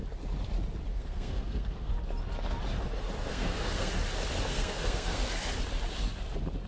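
Strong wind buffeting the camera microphone: a loud, uneven low rumble, with a rushing hiss that swells through the middle.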